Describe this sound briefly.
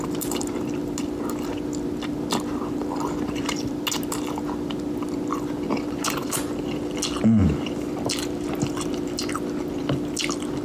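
A person chewing a mouthful of instant ramen noodles close to the microphone.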